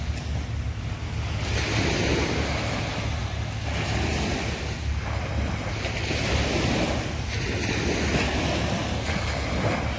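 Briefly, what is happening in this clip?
Small waves breaking and washing up a sandy beach.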